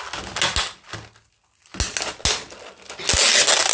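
Ice cubes and a plastic container being handled: a few sharp knocks, then ice cubes clattering and rattling in the plastic container near the end.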